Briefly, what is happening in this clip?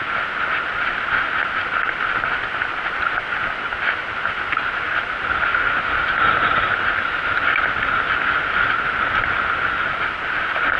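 Mountain bike rolling over a bumpy dirt singletrack: a faint steady rushing with irregular knocks and rattles from the bike and handlebar as the wheels hit bumps.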